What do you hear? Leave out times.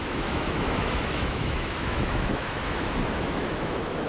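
Ocean surf washing onto a beach, with wind rumbling on the microphone.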